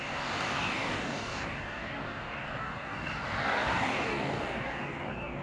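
Road traffic noise: two swells of passing-vehicle tyre and engine sound, one about half a second in and a louder one about three and a half seconds in, over a faint steady engine hum.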